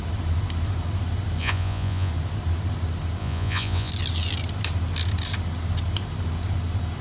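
Plastic handling noises from a GoPro Hero 8 Black camera being turned over in the hands: a few faint clicks, then two short scraping, rustling bursts about three and a half and four and a half seconds in. A steady low hum runs underneath.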